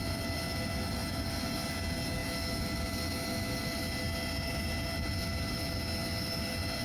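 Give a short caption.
Aircraft engines running steadily while the plane stands parked, a constant whine of several steady tones over a low rumble.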